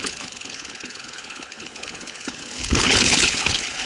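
Norco Range mountain bike rolling down a rock slab: tyres on rock with chain and bike rattling and clicking, and a louder rough burst of rattling about three seconds in.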